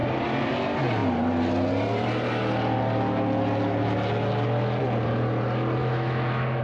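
Two cars making a drag-strip pass at full throttle. The engine pitch rises, drops sharply at a gear shift about half a second in, climbs again, then settles into a steady drone that fades near the end.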